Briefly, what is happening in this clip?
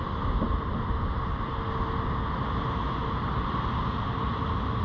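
Car engine and tyre noise heard from inside the cabin as the car rolls slowly over cracked pavement, with a faint steady hum throughout.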